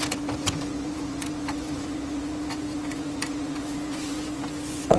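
Scattered light clicks and taps of a plastic dash radio bezel being handled, with a louder knock near the end, over a steady low hum.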